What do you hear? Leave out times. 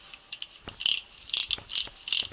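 Ratcheting brake caliper piston spreader being worked.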